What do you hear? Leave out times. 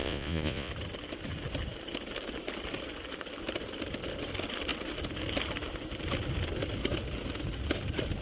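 Mountain bike rolling fast down a loose gravel and rock trail, with tyres crunching over stones and the frame and parts rattling in many small clicks and knocks. Wind rumbles on the microphone throughout.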